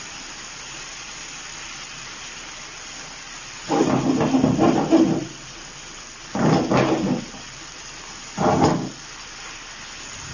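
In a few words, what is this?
frying food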